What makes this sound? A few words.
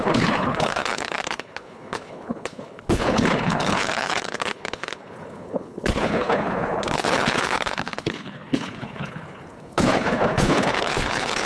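fireworks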